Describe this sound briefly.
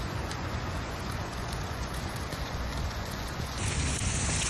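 Campfire burning in the wind: a steady rushing hiss.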